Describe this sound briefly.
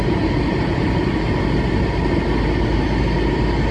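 Steady cabin noise of an Airbus A321-200 airliner on its approach to land: a low roar of airflow and the IAE V2500 turbofan engines, with a faint steady whine over it.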